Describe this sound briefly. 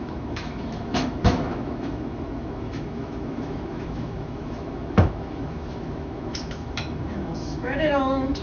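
Offscreen kitchen clatter as a casserole dish is taken out of a small oven: a few scattered knocks and clunks.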